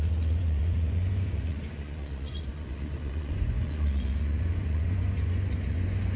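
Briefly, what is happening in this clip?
Heavy diesel engines of a Komatsu crawler bulldozer and a dump truck working under load, a steady low drone.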